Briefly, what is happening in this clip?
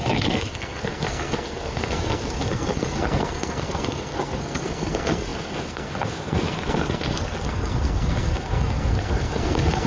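Mountain bike descending a dirt forest singletrack: tyres rolling over dirt and dry leaves, with frequent knocks and rattles from the bike over bumps, and wind rumbling on the microphone.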